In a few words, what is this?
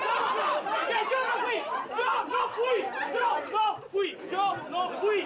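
crowd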